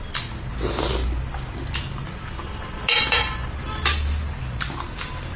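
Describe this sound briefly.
Metal spoon clinking against a ceramic dish.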